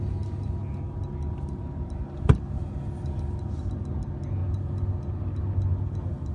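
Spinning reel ticking quickly and evenly while a hooked walleye is played on a hard-bent rod. There is one sharp knock about two and a half seconds in, over a low steady hum.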